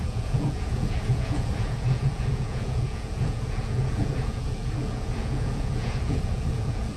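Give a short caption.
Nippori-Toneri Liner rubber-tyred automated guideway train running along its elevated concrete guideway, heard from inside the front car: a steady low rumble of tyres and running gear.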